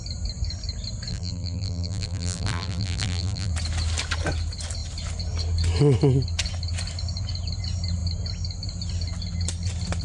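Insects chirping steadily in a regular high pulse, about two chirps a second, over a low steady hum. There are a few light clicks, and one short, louder low sound with a falling pitch about five and a half seconds in.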